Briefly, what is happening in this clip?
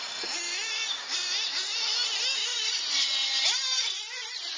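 Kyosho MP9 TKI3 1/8-scale buggy's small nitro engine running hard, its high-pitched whine rising and falling again and again as the throttle is worked through the track.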